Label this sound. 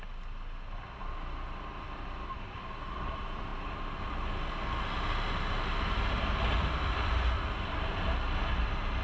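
motorcycle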